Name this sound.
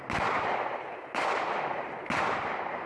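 gunshot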